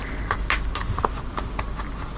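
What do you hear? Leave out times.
Small handling noises as a mending loom is worked free of its holding bands: a scattered, irregular run of light clicks and taps.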